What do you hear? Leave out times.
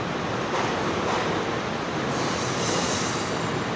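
NJ Transit MultiLevel double-deck commuter coaches rolling past along an underground platform: a steady rumble of steel wheels on rail, echoing in the enclosed station.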